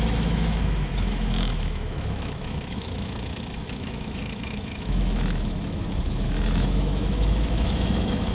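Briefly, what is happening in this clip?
Engine of a classic car running, heard from inside the cabin as a steady low rumble that swells and eases, with a few sharp clicks and knocks.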